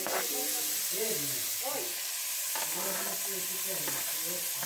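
Garlic and onion frying in a pot, sizzling with a steady hiss, as chopped vinagreira (roselle) leaves are scraped in off a cutting board with a metal ladle, with a few short scraping clicks.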